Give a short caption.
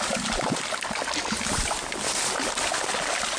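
A hooked trout thrashing and splashing at the surface of a small creek.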